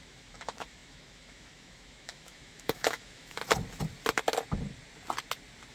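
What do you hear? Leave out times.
Cucumber cracking and crunching under a wedge sandal on concrete as it is crushed.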